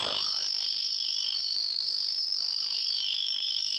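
A faint, steady high-pitched buzz with no speech, which starts abruptly as the voice feed cuts out.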